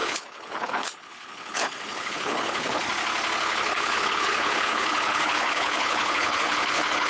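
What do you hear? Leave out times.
A 2000 Freightliner fuel truck's diesel engine idling.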